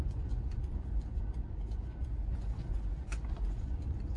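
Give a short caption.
A few light clinks of spoons on plates over quiet.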